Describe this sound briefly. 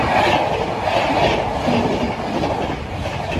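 Indian Railways WAP-7 electric locomotive approaching at speed.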